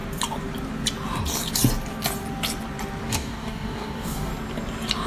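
Wet mouth sounds of eating a sauce-coated octopus tentacle: chewing, sucking and slurping, with many short, sharp lip smacks.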